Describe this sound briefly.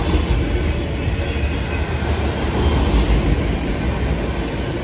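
Freight train of loaded autorack cars rolling past close by: steady wheel-on-rail rumble and clatter with faint high wheel squeal.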